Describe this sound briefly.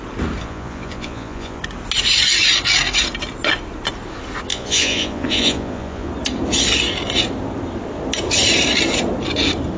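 A knife blade scraping along a steel shashlik skewer as grilled meat rounds are pushed off it into a dish: an irregular string of short metallic scrapes with a few longer drawn-out ones.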